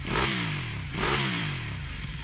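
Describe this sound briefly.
2012 Ducati 1199S Panigale's 1198 cc Superquadro L-twin running at idle through a Termignoni exhaust.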